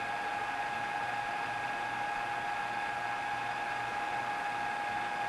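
Cooling fan of a hobby battery charger/discharger running with a steady whine over an evenly pulsing low hum, while the charger discharges a lithium camera battery at half an amp.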